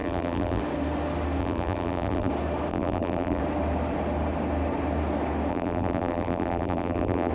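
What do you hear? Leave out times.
Renfe AVE high-speed electric train pulling out of the station and rolling past at low speed.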